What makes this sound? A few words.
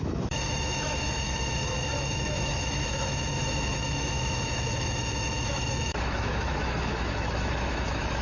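fire engine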